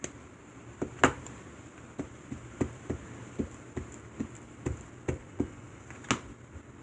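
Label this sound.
ink pad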